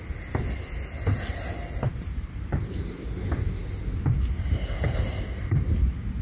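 Footsteps climbing wooden stairs, a dull thud about every three-quarters of a second, one heavier step about five and a half seconds in, with the climber's breathing underneath.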